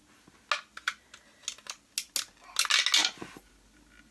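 AA battery clicking and scraping against the plastic battery holder and metal contact of a battery clock movement as it is forced in: a string of sharp clicks, then a quick clatter about three seconds in. It is a tight fit, and the battery does not go in.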